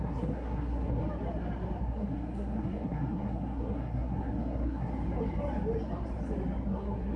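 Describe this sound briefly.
Fire apparatus diesel engine running steadily, a constant low rumble with a hum, and voices faintly mixed in.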